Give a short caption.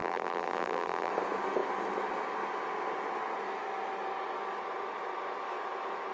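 Induction cooker running with a steady whir and a faint high whine, while salted water boils in a lidded stainless steel pot.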